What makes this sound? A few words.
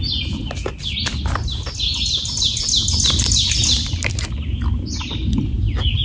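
songbird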